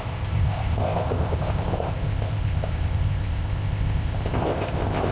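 Jeep's engine running low and steady while it rock-crawls, with a few short knocks and crunches of tyres and chassis on rock, the loudest near the end.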